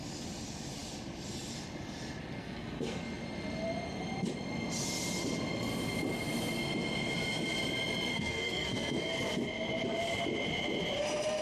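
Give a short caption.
JR West 321 series electric train standing with a low steady hum.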